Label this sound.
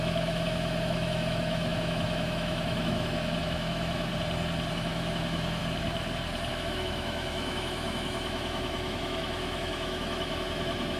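engine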